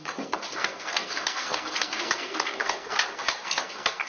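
Audience applauding: a dense patter of many hand claps.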